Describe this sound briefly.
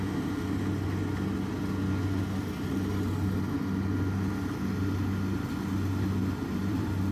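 Kubota DC60 combine harvester's diesel engine and threshing machinery running steadily while it cuts rice.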